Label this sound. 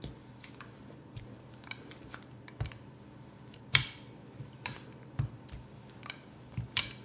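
rolling pin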